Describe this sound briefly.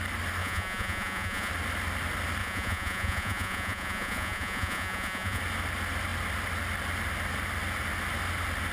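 Propeller-driven aircraft in cruise flight, heard from on board: a steady engine-and-propeller drone with a low hum and a constant rush of airflow over the airframe.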